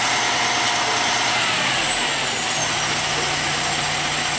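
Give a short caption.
Heavy diesel engine running steadily at a raised speed.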